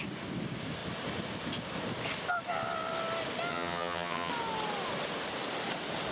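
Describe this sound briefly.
Sea waves breaking and washing over shoreline rocks at the foot of a concrete wharf: a continuous rushing surf.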